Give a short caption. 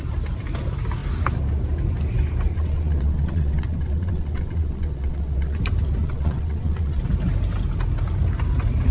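Steady low rumble of a car driving on a snow-covered street, heard from inside the cabin: engine and tyre noise.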